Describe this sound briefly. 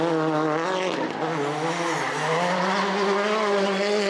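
Ford Fiesta Rally2's turbocharged four-cylinder engine being driven hard, its pitch rising and falling over and over as the driver accelerates and lifts.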